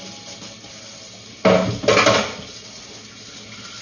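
Kitchen faucet running into a stainless steel sink while a paint-stripped die-cast car body is rinsed under the stream. A loud splashing rush lasts about a second near the middle, then the flow goes back to a steady patter.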